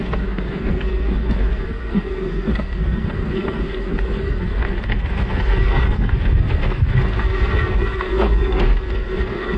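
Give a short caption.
Mountain bike ridden slowly over a rough dirt singletrack, with wind buffeting the camera microphone. Frequent small knocks and rattles come from the bike jolting over bumps, over a faint steady whine.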